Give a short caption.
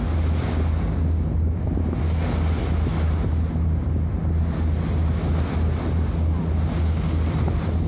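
A whale-watching boat's engine droning steadily under way, with wind buffeting the microphone and a wash of water noise.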